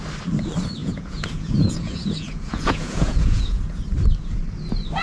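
Chickens clucking and chirping in the background, with a few faint knocks. Near the end a rooster starts to crow, one long held call.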